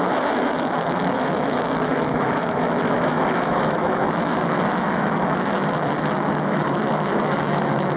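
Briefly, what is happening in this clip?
B-1B Lancer's four afterburning turbofan jet engines at full afterburner power for a takeoff.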